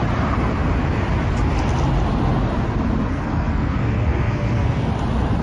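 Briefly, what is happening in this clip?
Road traffic on a multi-lane city street: a steady hum of car engines and tyres that swells now and then as vehicles pass.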